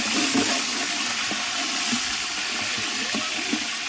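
Steady hiss of rain falling, mixed with sliced onions and whole spices frying in oil in a large aluminium pot as a ladle stirs them.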